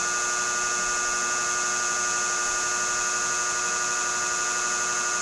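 Steady electrical hum with several constant high whining tones, unchanging throughout.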